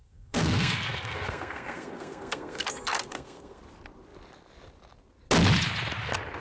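Two hunting-rifle shots about five seconds apart, each very loud and followed by a long echo fading across the mountainside. A few sharp metallic clicks come between them.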